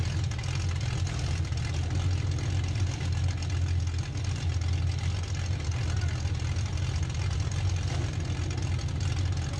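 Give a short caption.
Demolition derby car's V8 engine idling steadily with a loud, even low rumble through open exhaust stacks coming up through the hood, heard from inside the stripped cab.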